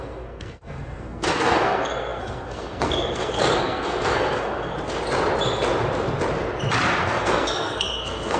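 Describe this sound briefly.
Squash rallies: the rubber ball cracks off racquets and the court walls, each hit echoing in the enclosed court, with court shoes squeaking on the wooden floor.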